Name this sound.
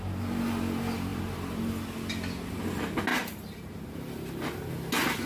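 metal clank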